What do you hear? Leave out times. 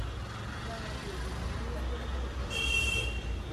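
Busy street traffic.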